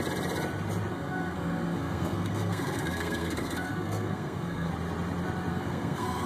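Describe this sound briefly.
Tow truck's engine running steadily at idle, kept running to power the wheel-lift hydraulics while a leak is traced, with a low hum that swells and eases now and then.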